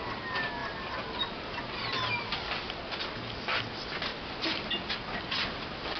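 Nine Continent electric-bike hub motor whining, its several tones falling in pitch over about three seconds as the wheel spins down. Scattered clicks and taps follow.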